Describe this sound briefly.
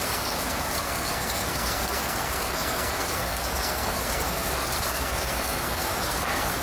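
Steady rain falling on wet paving stones.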